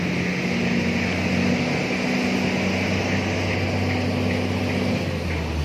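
Boat engine running steadily over a light hiss of water and wind; about five and a half seconds in its note drops lower.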